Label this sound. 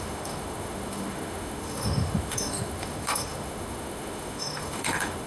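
wind chime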